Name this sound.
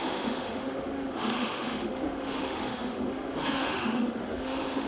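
breathing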